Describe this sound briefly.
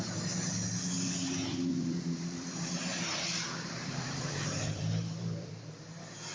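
Classic cars driving past one after another on a wet road.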